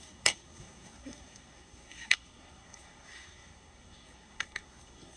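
Fork tapping and scraping against a plate while food is cut up and eaten: two sharp clinks about two seconds apart, then two lighter taps in quick succession near the end.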